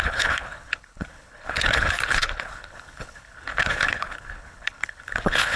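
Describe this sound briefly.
A small action camera slung under a flying kite rattling and clicking in about five bursts as the kite swings in the wind, with fairly quiet gaps between.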